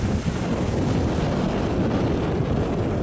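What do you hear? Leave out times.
Storm wind buffeting the microphone over the steady rush of rough sea surf breaking against a rock jetty.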